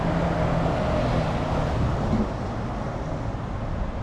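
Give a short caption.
Busy city street traffic: a steady wash of passing cars and engines with a low rumble.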